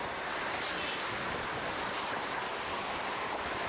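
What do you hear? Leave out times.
Steady rumbling, rushing noise of a moving vehicle.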